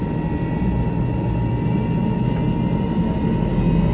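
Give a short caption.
Jet airliner's engines heard from inside the cabin.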